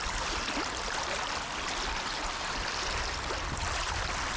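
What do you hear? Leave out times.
River current rushing steadily past the ice edge.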